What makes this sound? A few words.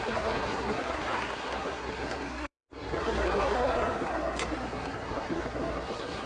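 waves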